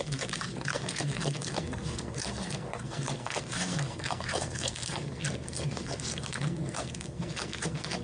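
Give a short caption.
Albino raccoon chomping dry Cheerios.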